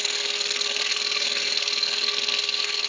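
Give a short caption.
Excalibur scroll saw running and cutting through a thin wooden blank: a steady motor hum under the rapid up-and-down sawing of the blade.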